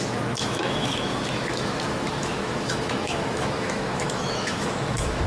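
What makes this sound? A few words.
room ambience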